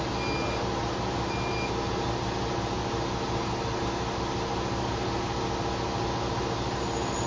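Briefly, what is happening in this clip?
Diesel railcar engine idling steadily while standing at a station.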